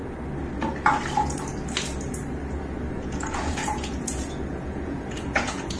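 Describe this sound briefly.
Water splashing and dripping in a few short bursts as a wet newborn monkey is rinsed in a person's hands.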